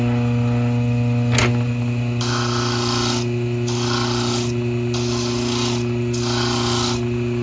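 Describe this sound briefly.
A homemade sander driven by a washing-machine motor runs with a steady hum. A keychain wheel is pressed against its abrasive drum to grind it down.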